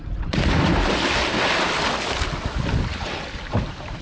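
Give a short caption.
Water rushing and splashing along the hull of a Hanse 385 sailing yacht under way, with wind on the microphone.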